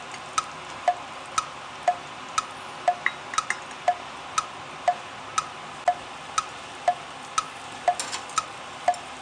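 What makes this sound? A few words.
clock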